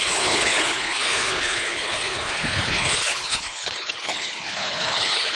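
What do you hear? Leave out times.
Traxxas Summit RC truck's electric motor and gearbox whining, the pitch rising and falling again and again with the throttle, over the rumble of its tyres on concrete. A few sharp knocks come as the truck tumbles, jumps and lands.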